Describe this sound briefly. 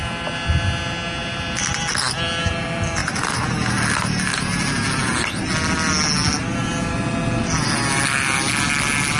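Homemade rotary tool's 555 DC motor running with a steady whine.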